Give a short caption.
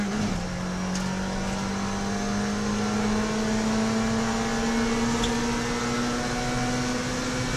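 Peugeot 106 XSi rally car's four-cylinder engine heard from inside the cabin, running hard at speed.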